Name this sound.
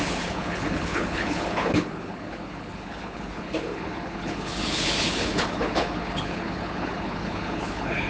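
room tone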